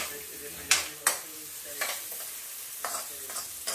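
Long metal spoon scraping and knocking against a frying pan as diced salami, onion and sweet pepper are stirred, in strokes about every half second, over a steady sizzle of the food frying in oil.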